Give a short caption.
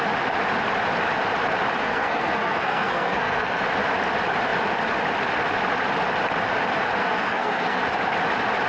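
Steady, unbroken rush of a rocky mountain creek: water splashing over stones right at the microphone, with a waterfall cascading just upstream.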